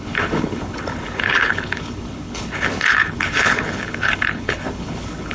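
A hand rummaging through goat manure pellets in a plastic bucket: irregular rustling and crunching as the pellets shift and scrape, loudest a little past two and a half seconds in.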